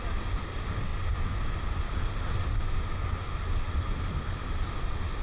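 Steady rush of whitewater around an inflatable raft, with wind rumbling on the microphone.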